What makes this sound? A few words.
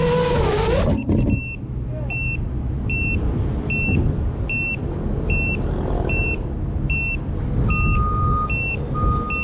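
drone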